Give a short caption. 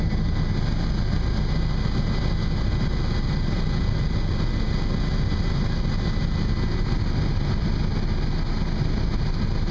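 Helicopter in flight heard from inside the cabin: a steady, loud drone of engine and rotor, with a thin steady whine above it.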